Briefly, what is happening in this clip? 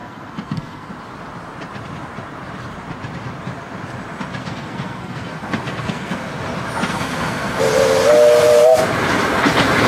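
A 15-inch-gauge steam locomotive and its coaches approaching.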